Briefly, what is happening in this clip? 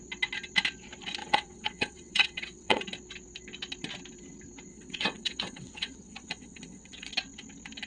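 Irregular small metal clicks and taps as screws and fittings are handled and turned into a pink metal mirror frame during assembly, with bursts of plastic parts-bag crinkling.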